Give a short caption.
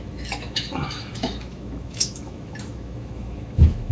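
Scattered clinks and knocks of cutlery, dishes and a mug being handled at a meal table.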